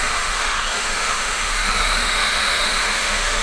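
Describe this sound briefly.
E99 K3 Pro toy quadcopter drone flying.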